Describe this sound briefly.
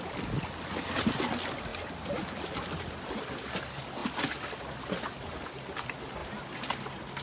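Water splashing and sloshing at the surface as a hooked fluke (summer flounder) thrashes beside a dock piling, in a string of short irregular splashes. A low steady hum runs underneath.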